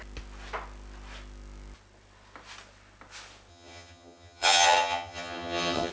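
Dishes and cutlery clattering: a few light clinks, then a sudden loud clatter about four and a half seconds in that dies away over a second or so.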